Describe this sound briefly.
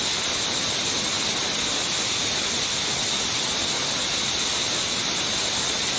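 Twin Pratt & Whitney F100 turbofan engines of an F-15C Eagle running on the ground during a hot refuel: a steady high-pitched whine over a loud rushing noise.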